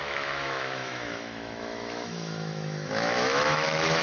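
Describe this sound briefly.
A lone speedway bike's single-cylinder 500 cc engine lapping the shale track, its pitch rising and falling as the throttle is opened and shut.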